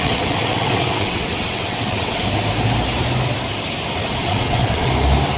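Low, steady engine drone from a tanker ship moving slowly past.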